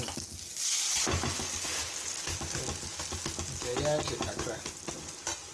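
Egg omelette frying in oil in a frying pan, sizzling steadily, with a slotted spatula scraping and tapping against the pan. The sizzle flares up loudly about a second in.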